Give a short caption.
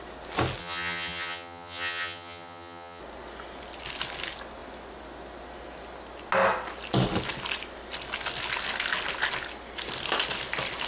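Ramen noodles being vigorously tossed and stirred with metal tongs in a ceramic nonstick frying pan over low heat, working the egg-and-cheese carbonara mixture into the noodles, with a faint sizzle.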